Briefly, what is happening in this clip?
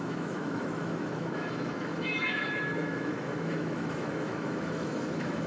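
Belt-driven cottonseed oil mill machinery, with electric motors turning V-belts and pulleys that drive an oil expeller, running with a loud, steady drone and hum.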